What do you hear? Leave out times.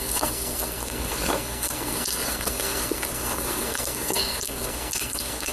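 Close-up eating sounds of someone chewing and biting crispy fried food.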